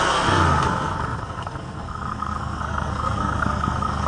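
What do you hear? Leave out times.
Ford 351 Windsor V8 with a Holley four-barrel carburetor idling steadily.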